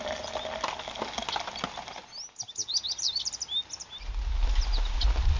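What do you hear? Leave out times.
Coffee pouring from a stainless steel coffee pot into a metal mug, its pitch rising steadily as the mug fills.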